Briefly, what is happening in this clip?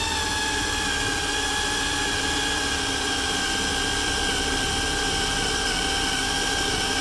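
Porter-Cable 20V cordless drill running under load as a somewhat dull bit cuts into 1/4-inch mild steel. The motor spins up quickly.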